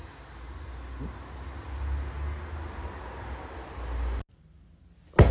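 A steady low rumble of background noise that cuts off suddenly about two-thirds of the way through. About a second later there is one loud, sharp, short sound.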